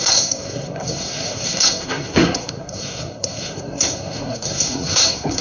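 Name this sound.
mixing by hand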